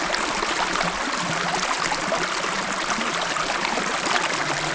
Soundscapes > Nature
Fern Canyon Babbling Brook in the Redwoods 2
A peaceful brook stream in the Redwoods National Park , Fern Canyon , California recorded on a Tascam D-05 field recorder
Stream, rushing, Brook, Natural, River, drip, Water, slosh, Nature, splash, Environment, Redwood, Roomtone, Redwoods, Canyon, Ambience